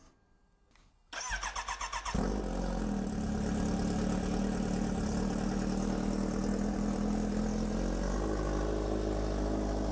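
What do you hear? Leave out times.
Kawasaki Ninja H2R's supercharged inline-four being started.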